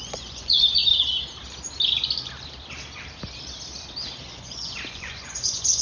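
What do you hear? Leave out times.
Wild birds singing and calling in woodland.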